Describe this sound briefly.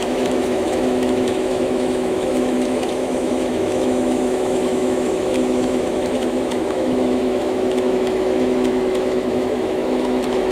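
HO-gauge model train, a Tomix EF64 1000 locomotive hauling 115-series cars, running on the track: a steady mechanical whir and hum with light clicks.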